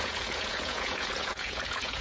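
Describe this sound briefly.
Whole fish deep-frying in hot oil in a steel wok, the oil bubbling and crackling steadily.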